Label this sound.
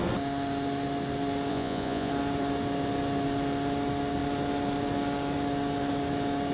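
RC airplane motor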